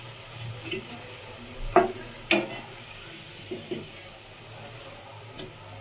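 Potato chips frying in hot oil in a wok with a steady low sizzle, while a steel slotted spatula turns and lifts them, scraping and clicking against the pan. Two sharper clacks of the spatula about two seconds in are the loudest sounds, with a few lighter taps later.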